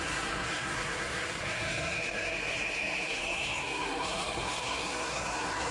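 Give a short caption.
Radio-control scale Eurocopter EC120 model helicopter flying past, a steady whine with a rotor sound that grows louder as it comes closer.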